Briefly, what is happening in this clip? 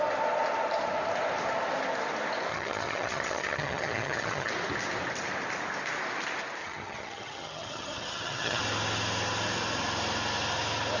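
Ice rink ambience: many voices of players and spectators chattering together.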